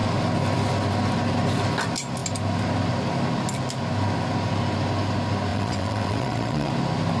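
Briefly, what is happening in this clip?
Pork simmering in a bubbling shrimp-paste sauce in a frying pan, over a steady hum, with a few sharp clicks of a spatula against the pan.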